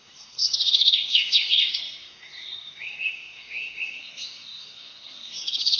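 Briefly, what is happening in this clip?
Songbird singing.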